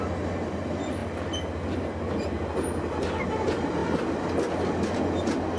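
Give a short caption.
Stainless-steel passenger cars of VIA Rail train 2 rolling past at speed: a steady loud rumble of steel wheels on the rails, dotted with brief high-pitched chirps from the wheels.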